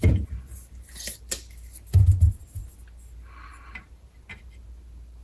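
Spring-loaded solder sucker (desoldering pump) fired twice, each a sharp snap of the released plunger, about two seconds apart, with lighter clicks in between and after. It is pulling molten solder out of circuit-board through-holes.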